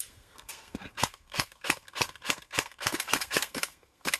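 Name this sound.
airsoft gun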